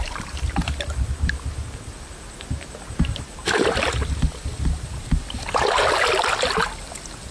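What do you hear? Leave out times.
Water splashing in several separate bursts as a wading man stabs a bamboo fishing spear into shallow muddy river water and grabs at the water.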